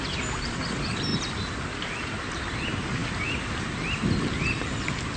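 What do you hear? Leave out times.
Outdoor rumble of wind on the microphone.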